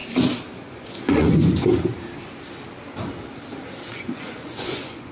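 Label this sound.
washing machine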